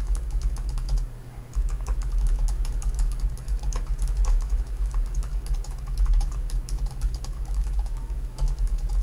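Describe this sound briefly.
Typing on a computer keyboard.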